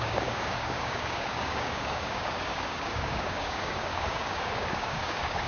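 Shallow creek running over a rock shelf and riffle: a steady rush of flowing water.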